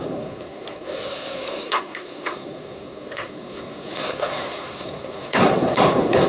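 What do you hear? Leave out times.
Hand tools clicking and knocking on the cylinder head nuts of a TGB 50cc scooter engine as the head is being unbolted.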